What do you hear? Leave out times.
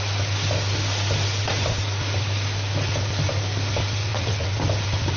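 Chicken, carrots, peas and capsicum sizzling in hot oil in a non-stick wok while a wooden spatula stirs and tosses them, scraping and knocking against the pan in irregular clicks: the freshly added ground spices being fried with the vegetables. A steady low hum runs underneath.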